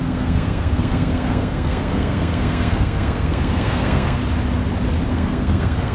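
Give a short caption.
Party fishing boat's diesel engines droning steadily as it runs through choppy water.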